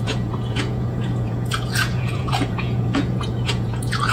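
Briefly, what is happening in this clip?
A person chewing mussels and rice, with soft wet mouth clicks and smacks scattered irregularly throughout, over a low steady hum.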